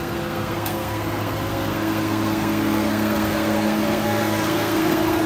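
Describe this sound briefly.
Covered hopper cars rolling slowly past on the rails, pushed by a trackmobile whose diesel engine runs with a steady low drone.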